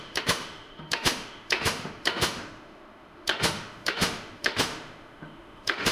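INGCO compressor-driven pneumatic brad nailer firing about ten nails in quick, irregular succession into hard teak wood, each shot a sharp double clack as the piston drives the nail and returns.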